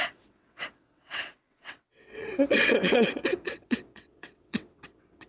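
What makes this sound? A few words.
gunshot, crying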